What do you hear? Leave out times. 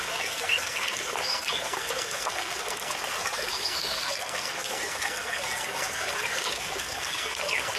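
Steady trickling, running-water hiss.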